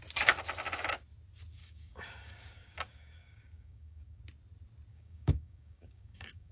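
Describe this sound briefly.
Clear plastic backing sheet of adhesive pearl embellishments crinkling in short bursts as pearls are picked off it with a pointed tool.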